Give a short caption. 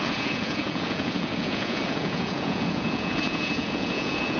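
Rescue helicopter running close by with its rotor turning: a dense, steady rush of turbine and rotor noise with a steady high whine held throughout.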